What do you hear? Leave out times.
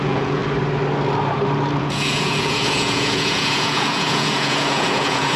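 Riding noise from a road bicycle: wind over the camera microphone and tyres rolling on concrete pavement, under a steady low hum.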